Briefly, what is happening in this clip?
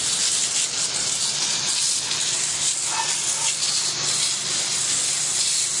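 Water jetting from a hose's pistol-grip spray nozzle onto a Carlyle 06E compressor, a steady loud hiss, as the coil cleaner is rinsed off.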